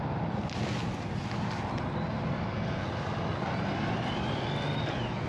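Motorcycle engine running steadily at low speed.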